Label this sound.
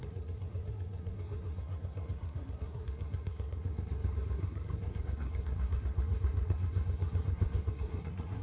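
boat engine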